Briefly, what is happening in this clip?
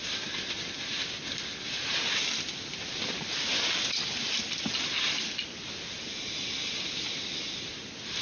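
Fabric rustling in uneven bursts as someone shifts close to the microphone, with a few sharp small clicks and taps.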